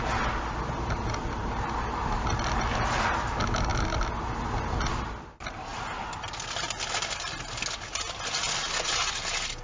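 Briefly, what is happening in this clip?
Car driving noise heard from inside the car.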